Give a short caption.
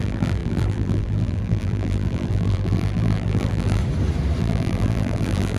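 Hopper cars of a CSX coal train rolling steadily past: a continuous low rumble of steel wheels on rail, with clicking and clatter over the rail joints.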